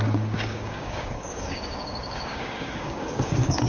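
Footsteps on a leaf-covered woodland path, with thin high whistled bird calls: one stepping down in pitch in the middle, another near the end. A low steady hum fades out about a second in.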